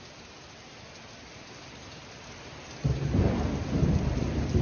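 Heavy rain hissing steadily in a thunderstorm. About three seconds in, thunder breaks in suddenly, loud and deep, and keeps rolling.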